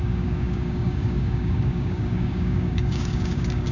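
Steady low rumble inside a car cabin, with a few faint clicks about three seconds in.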